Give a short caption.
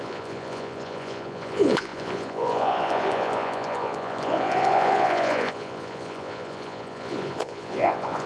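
Baseball game broadcast.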